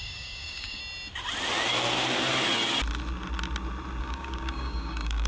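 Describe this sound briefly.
Quadcopter's electric motors whining as the propellers turn slowly.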